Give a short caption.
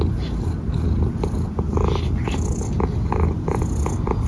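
Domestic cat purring with a low, steady rumble while being stroked close to the microphone, with soft rustling of fur under the hand.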